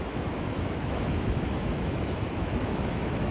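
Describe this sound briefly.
Ocean surf breaking and washing up a sandy beach.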